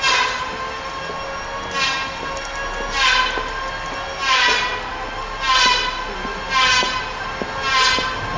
Perugia, Italia - under the Sciri tower
ambience of the street, workers, students walking and talking, birds
[XY: smk-h8k -> fr2le]
Perugia, Italy